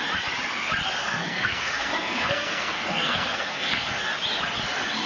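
Several radio-controlled trophy trucks racing, their motors whining high and rising and falling in pitch as the throttle is worked.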